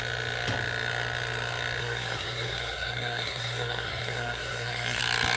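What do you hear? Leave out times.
HVAC vacuum pump running with a steady hum while evacuating an air-conditioning system's line set through one hose, deep into the vacuum at a few hundred microns.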